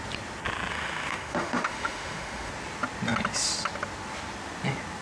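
Irregular clicks and taps of a new HP Pavilion G6 laptop being handled: keys pressed and the plastic casing touched, in uneven groups. Brief rustling comes about half a second in and again around three and a half seconds in.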